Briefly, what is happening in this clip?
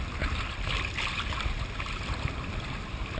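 Choppy bay water lapping and slapping against a surfboard right by the camera, with a couple of sharp slaps.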